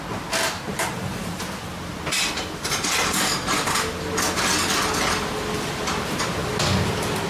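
Scattered knocks, clicks and scratchy rustles, with one louder thump about six and a half seconds in.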